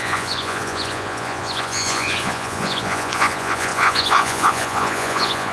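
Dogs at play, with a quick run of short, sharp yips about three and a half seconds in.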